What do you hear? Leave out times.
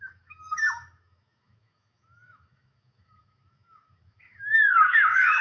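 Black-naped oriole calls.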